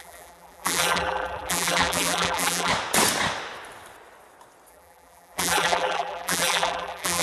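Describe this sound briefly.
Shotgun fired in quick strings of two to six shots, each shot a sharp report with a trailing echo.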